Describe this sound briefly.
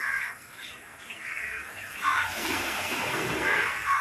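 Crows cawing over and over in short harsh calls.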